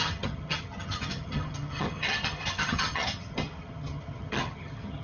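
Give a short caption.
Kitchenware being handled: irregular knocks and clatters in small clusters, with two loud single knocks late on, over a low steady hum.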